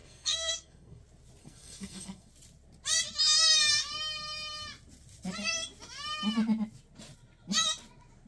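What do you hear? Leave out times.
A doe goat and her newborn twin kids bleating on and off. The calls are a dozen or so high, quavering bleats and short low calls, the doe talking to her kids for the first time.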